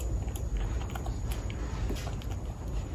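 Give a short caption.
A baby monkey eating soft yogurt and banana: small, irregular smacking and clicking sounds, over a low steady rumble.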